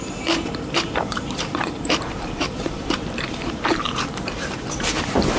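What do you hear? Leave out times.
Close-up eating sounds: chewing and mouth smacks on injogogi-bap, North Korean rice wrapped in soy-based artificial meat, dressed with a spicy sauce. Scattered small clicks.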